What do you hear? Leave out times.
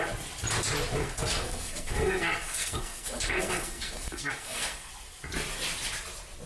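Pigs, a sow and her newborn piglets, grunting and squealing in short irregular calls as they move about in the bedding.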